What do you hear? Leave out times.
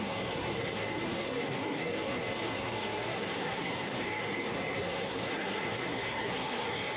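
Combine harvester running steadily while harvesting grain: an even mechanical drone with a few steady whining tones.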